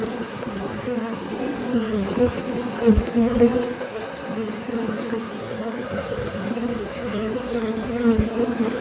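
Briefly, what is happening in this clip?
Honeybees buzzing en masse at the hive entrance, a steady, even hum, as young bees hover and circle on orientation flights. A few soft low knocks are mixed in.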